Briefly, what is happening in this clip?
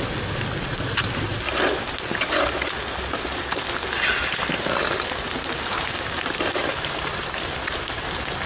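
Hot oil sizzling and spattering around eggs frying inside green bell pepper rings, a steady hiss full of sharp crackles.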